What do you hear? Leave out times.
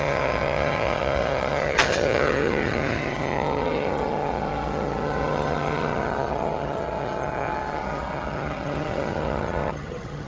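Small propeller-driven aerial target drone's engine running at high revs, a steady buzzing tone.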